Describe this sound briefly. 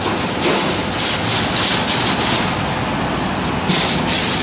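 Flatbed tow truck, loaded with a van, driving past close by: steady engine and road noise.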